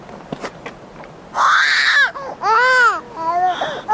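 Baby crying to be fed: three loud cries, each rising and then falling in pitch, the first one raspy, starting about one and a half seconds in.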